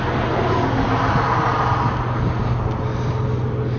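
Steady outdoor background of road traffic: a constant low hum under a broad rush that swells a little midway, like a vehicle going by.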